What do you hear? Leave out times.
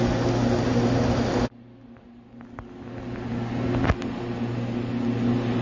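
Horizontal boring mill running with an end mill cutting a steel block.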